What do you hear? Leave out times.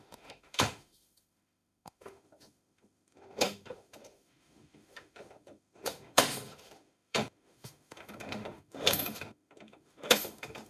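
Hand-lever corner notcher shearing a small steel plate: several sharp metallic clunks as the blade comes down and cuts. Between them come quieter clinks and scrapes of the plate being moved on the steel table.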